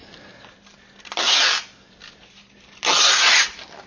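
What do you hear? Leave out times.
A torn abrasive sanding belt being ripped lengthwise by hand into narrow strips.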